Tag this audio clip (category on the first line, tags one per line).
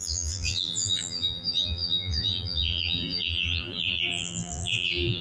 Soundscapes > Nature
Austria
Birds
Carinthia
Environment
Forest
Nature